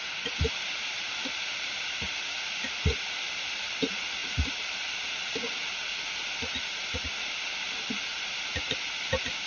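Steady background hiss with about twenty soft, low knocks at irregular intervals.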